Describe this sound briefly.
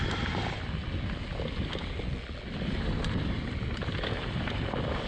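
Wind buffeting the microphone of a mountain bike descending fast down a dirt downhill trail, with the rumble of the bike over the ground and a couple of sharp knocks.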